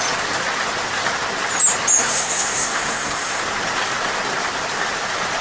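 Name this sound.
hummingbird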